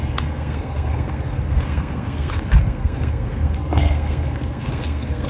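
Paper banknotes rustling as they are handled and slipped into a plastic binder pocket, with a few faint clicks over a low steady hum.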